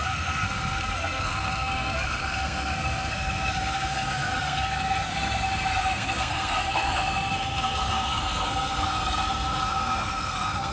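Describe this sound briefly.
Huina RC excavator's electric motors and gear drives whining steadily as the boom, arm and bucket are worked, the pitch dipping briefly now and then as a motor takes load or changes direction.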